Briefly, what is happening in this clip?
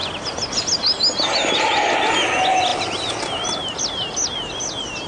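Woodland birdsong.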